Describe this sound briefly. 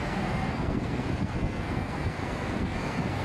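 Road traffic at an intersection: cars and trucks driving past with steady tyre and engine noise.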